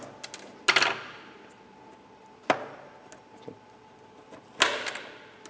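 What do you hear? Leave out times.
Sharp metal clicks and taps from a Renault Logan trunk lock cylinder being pried at with a small screwdriver to remove its rear retainer. Several separate clicks.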